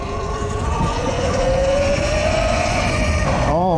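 Sur Ron electric dirt bike's motor and drive whining, the pitch rising steadily as the bike speeds up, over low wind rumble on the microphone.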